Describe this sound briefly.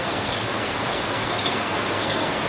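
Small birds chirping at a high pitch, over and over.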